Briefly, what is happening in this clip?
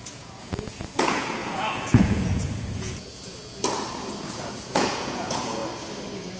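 Tennis balls struck by rackets and bouncing on an indoor hard court, a string of sharp hits ringing in the large hall.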